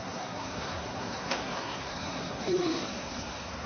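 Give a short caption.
Milan's Peter Witt streetcars running over street track with a steady rolling rumble.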